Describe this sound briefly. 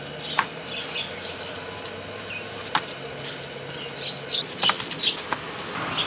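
Gloved hands tossing chicken pieces in dry flour in a plastic tub: plastic gloves rustling and crinkling, with a few sharp knocks against the tub, over a steady background hiss.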